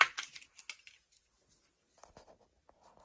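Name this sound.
plastic packaging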